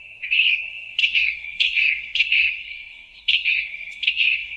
Sound effects > Animals
Beautiful birdsong 8
calm, background, rural, peaceful, environmental, atmosphere, singing, Poland, soundscape, forest, European-forest, natural, ambience, birdsong, outdoor, field-recording, birds, wild